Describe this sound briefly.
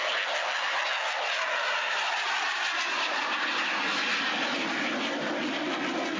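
Military fighter jet passing low overhead.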